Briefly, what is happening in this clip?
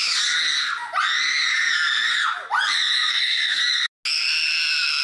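A young woman screaming in fright: a string of long, high-pitched held screams, several ending with the pitch sliding down.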